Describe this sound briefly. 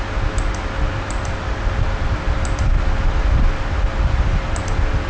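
Light clicks of a computer mouse and keyboard, scattered and mostly in quick pairs, as a word is typed letter by letter and corrected. A low, steady background rumble runs under them.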